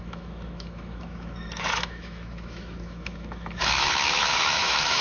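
Ratchet with a 10 mm socket loosening a thermostat-housing bolt. A few faint clicks and a short scrape come about two seconds in. Then, near the end, a loud, steady, rapid ratcheting starts suddenly.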